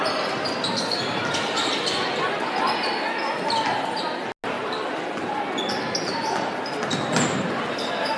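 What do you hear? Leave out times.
Basketball being bounced on a hardwood gym floor during play, over a steady bed of crowd voices echoing in the gym.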